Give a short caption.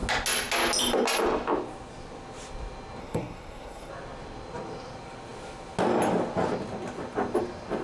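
Tongue-and-groove pliers gripping and turning the brass stems of an old three-handle tub and shower valve to unscrew them: bursts of metal clicking and scraping.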